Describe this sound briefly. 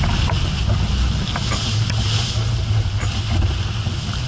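Water rushing and hissing along the hull of a Dehler 36 CWS sailing yacht heeled over and driving through waves, with wind buffeting the microphone as a steady low rumble.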